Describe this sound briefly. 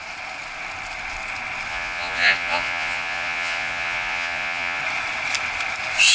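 Wheels of a husky-drawn training rig running steadily over a dirt forest trail, a constant rolling rush.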